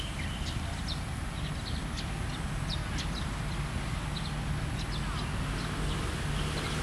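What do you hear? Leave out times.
Scattered short bird chirps over a steady low rumble.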